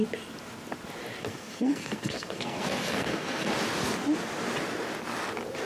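Soft whispering, with a single sharp click about a second in.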